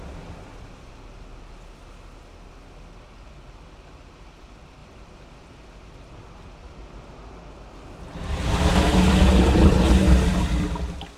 A wharf on Ulleung-do - A Wharf on Ulleung-do
wave action under a crude concrete wharf on a remote island in the East Sea